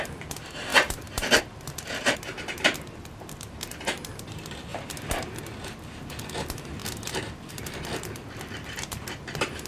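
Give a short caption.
Irregular scraping and rubbing strokes from hand work on a wooden bow stave.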